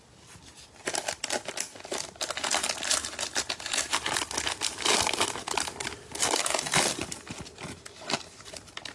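Plastic wrapper of a trading-card fat pack being torn open and crinkled by gloved hands. The crackling starts about a second in, is loudest near the middle, and thins out toward the end.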